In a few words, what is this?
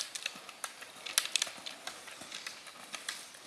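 ski poles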